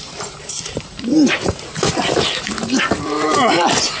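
Wordless human vocal sounds: a short drawn-out cry about a second in, then a longer, louder one from about two and a half seconds in, with a few sharp clicks or claps between them.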